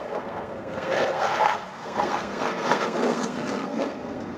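Fighter jet's engine noise in flight, a rushing sound that swells and eases over a few seconds.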